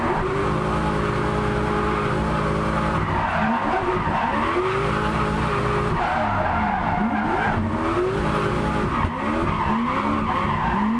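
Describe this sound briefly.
Turbocharged Lexus 1UZ-FE V8 in a drift car, heard from inside the cabin, revving hard and rising and falling in pitch again and again as it pulls away and drifts.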